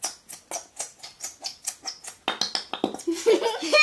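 A quick run of short clicks, about four a second, from the slime-making at the table, getting louder toward the end. Near the end a child breaks into laughter.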